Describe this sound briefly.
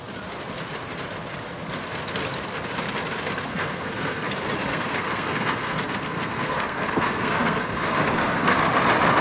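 Shay geared steam locomotive No. 5 working in reverse, its exhaust and steam hiss growing steadily louder as it comes close.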